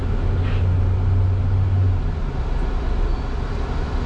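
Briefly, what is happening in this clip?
Steady low rumble of a moving vehicle.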